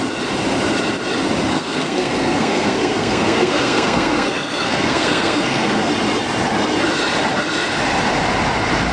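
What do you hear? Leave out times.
Container freight train wagons rolling past close by: a steady loud rumble of wheels on rail with clickety-clack over the joints.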